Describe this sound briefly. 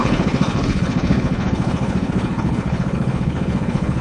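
Engine of a homemade karakat, a low-pressure-tyre all-terrain vehicle, running steadily as it drives along a forest track.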